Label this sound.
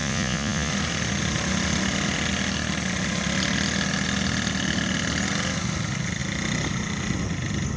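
motorcycle engine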